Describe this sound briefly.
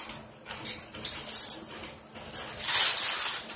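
Two people crunching and chewing Doritos tortilla chips with closed mouths: irregular crisp crunches throughout.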